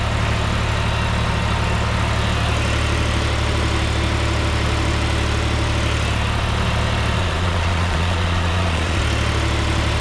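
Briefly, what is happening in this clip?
Tractor diesel engine running steadily while the tractor drives along, heard close up from the driver's seat as a steady low drone.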